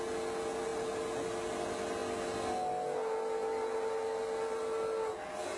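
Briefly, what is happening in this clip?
MBJ99 stone edge polishing machine running, its spinning polishing heads grinding the edge of a stone countertop slab under water spray: a loud, steady whir with whining tones that shift in pitch several times as the heads work the edge.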